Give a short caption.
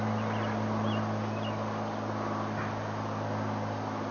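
A steady low machine hum under a faint outdoor background noise.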